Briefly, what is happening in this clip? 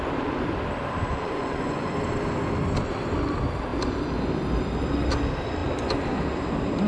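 Wind rushing over the body-mounted microphone and tyre rumble from a Zero 10x electric scooter riding at speed, with a few sharp knocks from bumps in the road.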